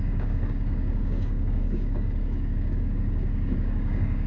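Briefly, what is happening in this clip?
A London bus's engine idling steadily, heard from inside the bus while it stands still.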